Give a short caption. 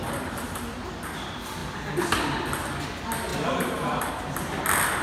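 Table tennis ball clicking off bats and the table during rallies, in spells with pauses between points, over background voices talking.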